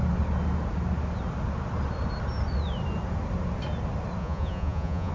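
A few short, falling bird whistles over a steady low rumble.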